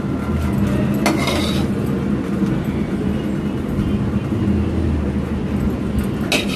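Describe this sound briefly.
Steel spoon serving cooked okra out of a steel frying pan, over a steady low hum, with two sharp clinks of the spoon against the pan.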